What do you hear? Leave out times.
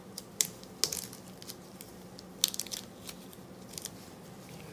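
Gloved hands twisting a cotton handkerchief and winding rubber bands around it: soft rustling and rubbing with a few small sharp clicks, over a faint steady hum.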